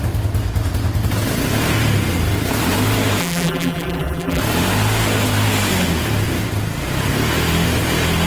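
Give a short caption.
1998 Honda Fourtrax 300 ATV's single-cylinder four-stroke engine idling.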